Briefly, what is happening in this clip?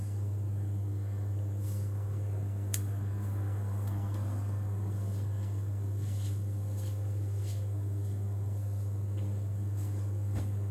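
A steady low hum with scattered small clicks and knocks of handling.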